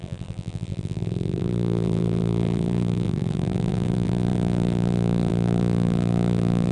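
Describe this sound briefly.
Yamaha R15 V3's single-cylinder engine through an aftermarket Ronin Katana SE exhaust, running at low speed in traffic.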